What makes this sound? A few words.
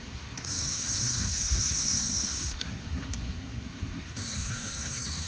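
fishing reel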